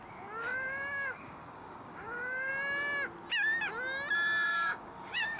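Ring-billed gulls giving a series of long, drawn-out mewing calls, about six in all, some higher and shorter, two of them overlapping near the middle.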